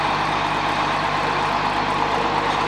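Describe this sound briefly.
Diesel engine of a Sterling L7501 asphalt distributor truck running steadily.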